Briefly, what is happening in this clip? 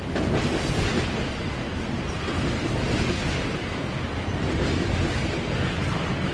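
A freight train of hopper cars rolling steadily past, with a continuous rumble and wheels clacking over the rail joints.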